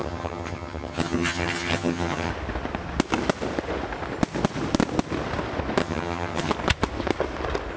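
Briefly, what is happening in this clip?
Aerial firework shells bursting in quick, overlapping succession, a continuous barrage of sharp bangs over a steady crackling.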